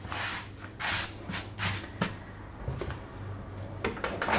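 Hands unfolding and smoothing floured pastry dough on a marble benchtop, making a few soft brushing rustles.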